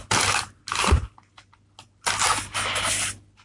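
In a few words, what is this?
plastic bag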